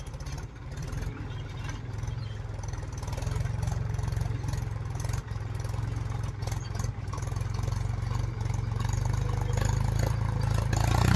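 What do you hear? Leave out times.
Mahindra tractor's diesel engine running steadily under load as it pulls a cultivator through the field. It grows fainter as the tractor moves off and louder again as it works back closer.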